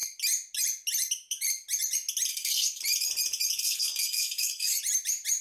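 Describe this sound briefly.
A flock of parrots chirping and chattering in rapid, high calls almost without pause, with a few brief lulls.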